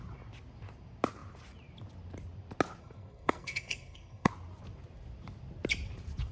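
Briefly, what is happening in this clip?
Pickleball paddles striking a hard plastic pickleball in a rally.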